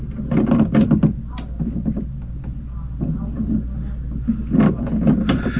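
Light clicks and rustling of electrical wires being handled and fitted into Wago lever nuts at a junction box, with some low muttering.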